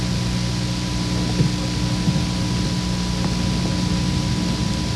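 Steady low electrical hum and hiss, with a couple of faint ticks about one and a half and two and a half seconds in.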